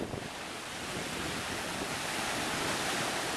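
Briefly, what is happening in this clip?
Sea surf.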